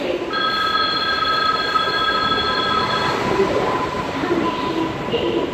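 Passenger train pulling slowly out of a station, its running noise steady, with a high-pitched squeal from the train, several tones at once, held for about three seconds from just after the start.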